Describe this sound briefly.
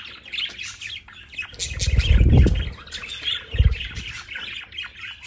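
A flock of budgerigars chattering and chirping without a break, several birds at once, with a few low thumps among the calls.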